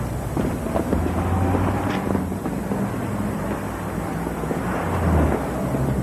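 Steady city street traffic rumble, loud and continuous, with scattered faint clicks over it.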